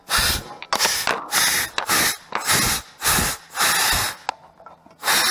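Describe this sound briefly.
Shop press's hydraulic bottle jack being pumped under load.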